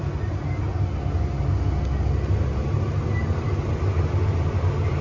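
Self-propelled crop sprayer's engine running at a steady pitch and load as the machine drives across a hillside, heard from the operator's cab as an even, low drone.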